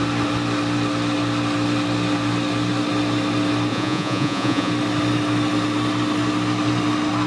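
Ninja Ultima 1500-watt blender motor running at high speed, its blades grinding roasted peanuts into meal, a loud steady whine over a rushing noise. It cuts off near the end.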